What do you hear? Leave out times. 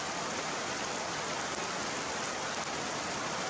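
Heavy rain falling steadily on forest leaves and branches, a dense even hiss.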